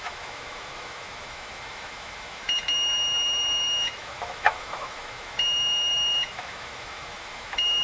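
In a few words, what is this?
multimeter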